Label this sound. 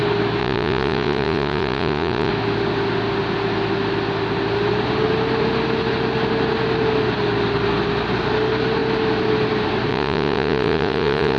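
crane engine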